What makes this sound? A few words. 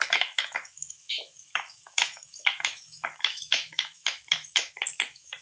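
frying pan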